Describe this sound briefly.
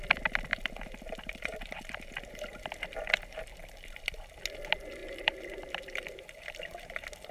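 Sound of the water heard by a camera held underwater on a coral reef.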